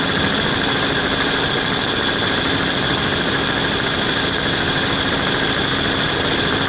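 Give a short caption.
A hovering camera drone's propellers and motors: a steady whine at an unchanging pitch over an even rushing noise.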